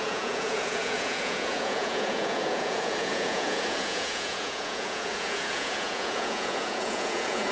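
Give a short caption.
Passenger train coaches running past at speed.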